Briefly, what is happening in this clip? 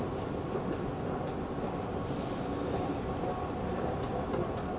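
Stockholm metro train running steadily nearby.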